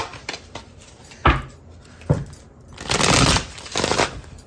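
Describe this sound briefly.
Tarot cards being shuffled and handled by hand.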